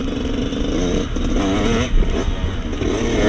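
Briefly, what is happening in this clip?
Dirt bike engine running as the bike is ridden, its pitch repeatedly rising and falling as the throttle is opened and closed.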